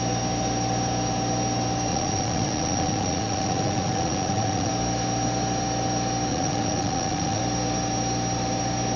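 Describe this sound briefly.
CNC router running with a steady, unchanging machine whine of several fixed pitches over a low hum.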